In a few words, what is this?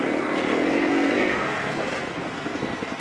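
dirt bike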